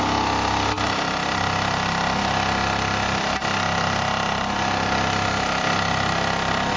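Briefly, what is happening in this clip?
Richpeace CNC pattern sewing machine running and stitching steadily at speed.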